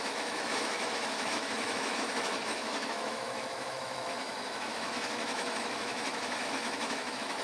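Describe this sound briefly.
End mill on a homemade milling machine cutting into a metal bar held in a cross-slide vise, a steady grinding cut with the spindle running. The cut chatters from vibration in the vise, the base and the machine's cast iron post, while the mill head stays solid.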